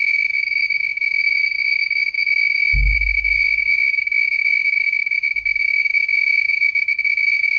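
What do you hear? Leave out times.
Pripyat RKS-20.03 radiation meter's sounder giving a steady high-pitched buzz as it detects radiation from a radium-painted watch dial.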